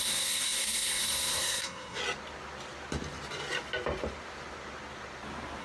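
Cordless drill boring a pilot hole for a nail in thin 3/8-inch pallet wood for about two seconds, its whine rising as it speeds up and sagging slightly before it stops. After that come a few sharp knocks as the drill and the piece are handled.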